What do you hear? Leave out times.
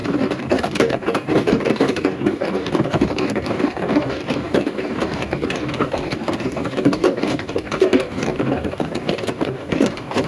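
Rain falling on a Mercedes car, heard from inside the closed cabin: a dense, steady patter of many small drops.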